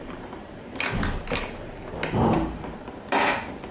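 Several plastic-and-metal clicks and knocks as an AMD Wraith Prism cooler's retention clip is pushed down over the AM4 mount's hook, ending in one loud sharp snap about three seconds in as the latch catches over the hook.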